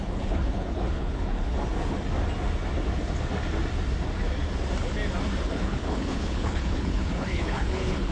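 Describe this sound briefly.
Running noise of a moving passenger train heard from inside the coach: a steady, loud rumble and rattle of the carriage on the rails.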